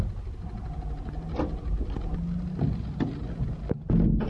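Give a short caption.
Round metal door knobs being turned and doors opened: several sharp latch clicks and knocks.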